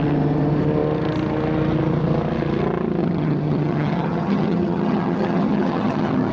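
Agusta A109BA twin-turbine helicopter in flight: steady turbine whine over the rapid beat of the main rotor blades, the tone dropping in pitch about halfway through as it passes.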